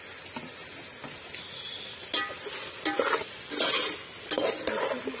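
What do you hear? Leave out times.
A metal spoon stirring chopped mushrooms into frying onion-tomato masala in an aluminium pot.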